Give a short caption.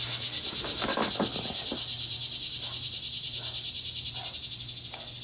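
Cicada chorus sound track, a steady, finely pulsing high buzz.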